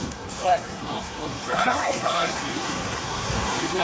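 Steady rushing of sea wind on the microphone and surf, growing stronger near the end, with short bits of indistinct talk about half a second in and around two seconds in.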